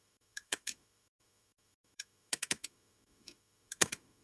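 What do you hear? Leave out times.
Computer keyboard keystrokes clicking in small scattered groups of two to four, with dead silence between them.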